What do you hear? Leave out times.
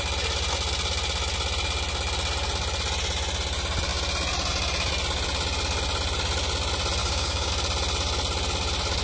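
Farm tractor's diesel engine running steadily: a constant low hum that holds the same speed and level throughout.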